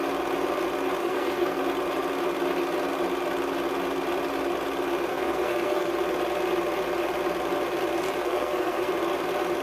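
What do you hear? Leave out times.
Film projector running, a steady mechanical whir with hum.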